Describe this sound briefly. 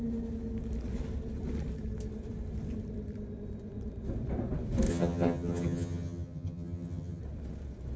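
Steady low rumble of a city bus heard from inside the passenger cabin.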